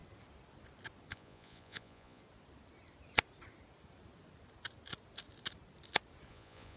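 Sharp fabric scissors snipping through hand-knit sweater fabric: about ten short, crisp snips at irregular intervals, the loudest a little before the middle, as a steek is cut open for an armhole.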